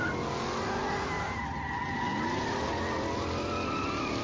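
Car engine revving up and down over the screech of tyres spinning and sliding on asphalt in a burnout drift.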